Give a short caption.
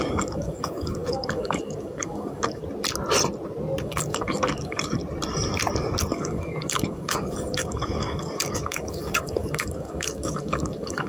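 A person chewing a mouthful of fish curry and rice, with frequent irregular sharp clicks from the mouth.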